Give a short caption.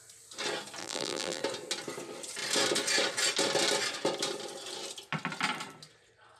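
Tap water splashing over a metal wire fan guard as it is rinsed by hand in a sink, with the wire grille clattering and knocking against the basin.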